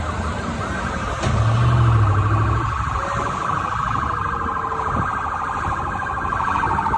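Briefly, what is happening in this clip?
Sirens of a motorcade escort, wailing and warbling over the running engines of passing vehicles.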